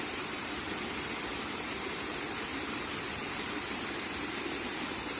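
A small stream cascade rushing steadily over rocks, with white water churning below the drop.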